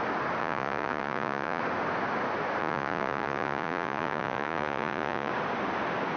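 Whitewater river rapid rushing loudly and steadily as it pours over rock ledges.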